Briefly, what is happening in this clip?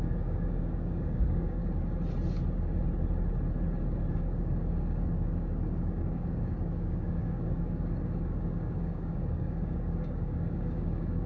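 Steady low hum of a parked car running, heard inside its cabin.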